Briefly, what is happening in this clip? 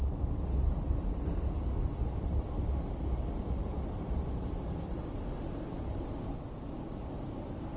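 Hong Kong LRT Phase 5 light rail vehicle heard from inside, rumbling as it slows into a stop.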